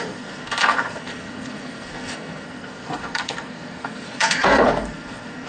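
Classroom door being opened and shut: a latch click just after the start and another about half a second in, then a loud thud near four and a half seconds in as the door closes.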